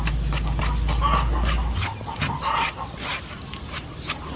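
A knife scrapes and slices the soft flesh of a palm fruit, with irregular sharp clicks and scrapes as pieces drop into a bowl of water. Short animal calls sound every second or so in the background, and a low rumble stops about two seconds in.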